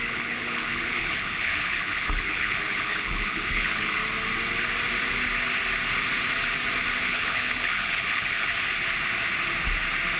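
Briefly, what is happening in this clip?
Arctic Cat Sno Pro 500 snowmobile's two-stroke twin running at speed.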